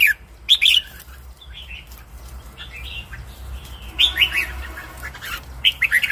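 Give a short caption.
Red-whiskered bulbul singing.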